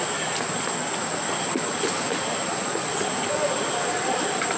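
Steady high-pitched insect drone over faint outdoor hiss, with a few faint clicks and one short, sharp knock a little under two seconds in.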